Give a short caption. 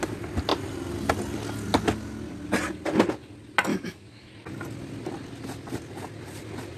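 A motor vehicle engine running steadily in the background, with scattered sharp clicks and knocks from the suitcase and its zipper being handled.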